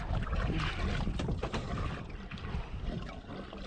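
Wind buffeting the microphone and water sloshing against a boat's hull, with a few light knocks on the deck.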